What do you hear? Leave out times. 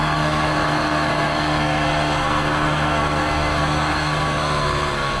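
Outboard motor driving a canoe at steady cruising speed, a constant drone.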